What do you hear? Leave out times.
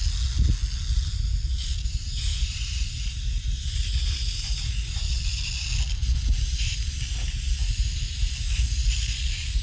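A fine shower of water hissing steadily as it is sprayed over potted succulents and their gravel top-dressing, with a low rumble and occasional soft thumps underneath.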